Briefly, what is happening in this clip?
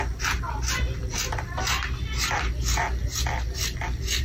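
Scissors cutting through folded fabric.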